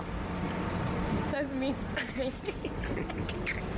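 Steady low rumble of a subway train running, heard from inside the car, with indistinct voices talking over it.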